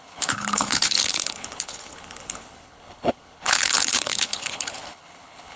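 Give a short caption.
Car tyre crushing shiny red Christmas baubles, which shatter with sharp cracking and crunching in two bursts.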